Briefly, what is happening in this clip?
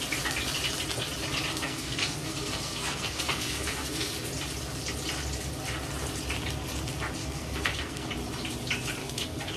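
Breaded coconut shrimp deep-frying in a pot of hot oil: a steady sizzle dotted with many small crackles and pops.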